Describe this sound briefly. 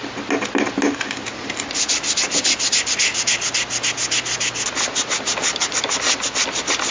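Cotton work glove rubbing a polisher's metal gear housing in quick back-and-forth wiping strokes.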